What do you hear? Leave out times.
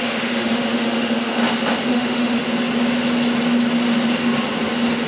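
KiHa 11 diesel railcar running along the line, heard from inside the car.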